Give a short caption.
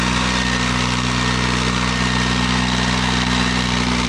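Farmtrac tractor's diesel engine running steadily under load while pulling a harrow.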